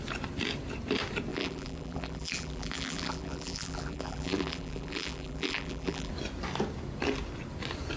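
Close-up chewing and biting of crispy fried chicken: irregular wet mouth sounds broken by sharp crunches, several a second at times.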